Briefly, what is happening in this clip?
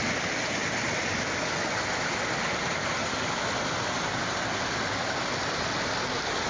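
Rocky stream rushing and tumbling over boulders in small cascades: a steady, even rush of water.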